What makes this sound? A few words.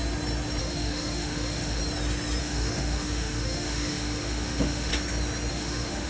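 lab machinery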